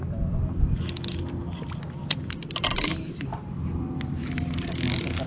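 Spinning reel clicking and whirring in three short bursts as line is worked against a snag in a submerged branch.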